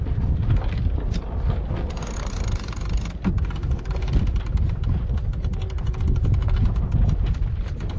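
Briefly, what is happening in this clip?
Yacht winch being cranked with a winch handle, its pawls clicking rapidly, winding in the single-line reefing line, over wind noise on the microphone.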